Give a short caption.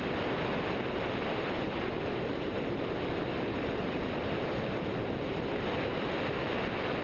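Steady rush of wind buffeting a wing-mounted camera's microphone, blended with the drone of an Airborne XT Tundra ultralight trike's engine, in level cruise flight.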